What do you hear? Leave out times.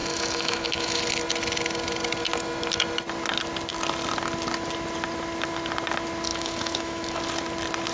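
Hands handling and opening the plastic case of a handheld oscilloscope: irregular clicks, taps and rustles of plastic parts and fingers. A faint steady hum sits underneath.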